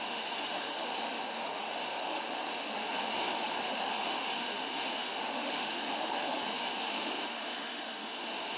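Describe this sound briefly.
Steady rushing wind and road noise on a camera mounted on a moving motorcycle, with the bike's engine running underneath.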